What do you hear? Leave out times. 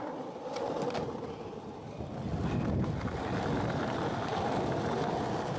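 Skateboard wheels rolling on concrete.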